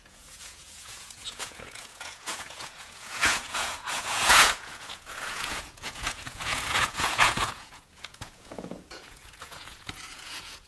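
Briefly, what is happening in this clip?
A thin-crust bechamel pizza being torn apart by hand close to the microphone: the crust and cheese tear in several short, irregular bursts, with handling of the cardboard pizza box.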